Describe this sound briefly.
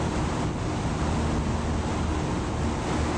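Steady, loud rushing noise of rooftop dry-cooler fans and mechanical equipment running, with a low hum underneath.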